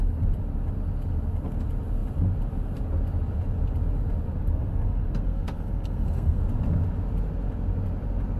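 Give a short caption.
Steady low rumble of a moving road vehicle.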